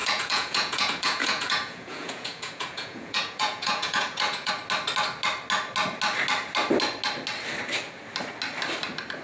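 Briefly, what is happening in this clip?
Mallet tapping a steel chisel to cut letters into stone.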